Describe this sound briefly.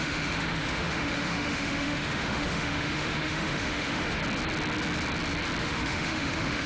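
Syma X5C quadcopter's small motors and propellers running in flight: a steady buzzing whine whose pitch wavers up and down, over a constant hiss of wind.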